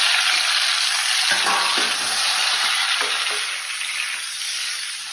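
Chopped tomatoes sizzling in hot sesame oil in a kadai while being stirred with a wooden spatula. The sizzle is loudest at first and slowly fades, with a few soft knocks of the spatula against the pan.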